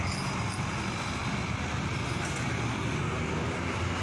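Steady road traffic noise with a heavy vehicle's engine running close by, a constant low rumble under the hiss of traffic.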